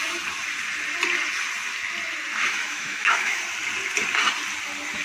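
Chicken in oil and tomato-onion masala sizzling in a kadai as it is stirred with a metal spoon, with a few short scrapes and knocks of the spoon against the pan.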